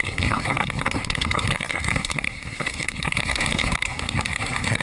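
Tornado wind buffeting the microphone: a loud, dense rumble broken by many sharp clicks and knocks, easing briefly about halfway through.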